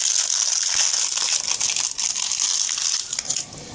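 Foil booster-pack wrapper crinkling and crackling as it is handled, dying away about three and a half seconds in.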